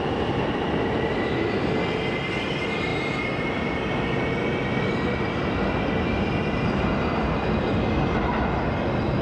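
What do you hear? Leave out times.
R160 subway train pulling out of an underground station: the electric whine of its traction motors rises in pitch as it starts moving, over a loud rumble of wheels on rail.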